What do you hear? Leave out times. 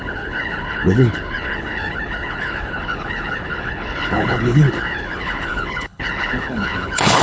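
Hand-blown goose call sounding short, sharply broken honks in runs of three or four, calling in geese unseen in fog.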